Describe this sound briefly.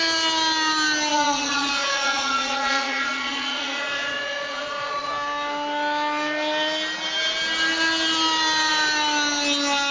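Radio-controlled model jet flying overhead: its engine gives a steady pitched drone whose pitch sinks and rises again as the model passes and turns.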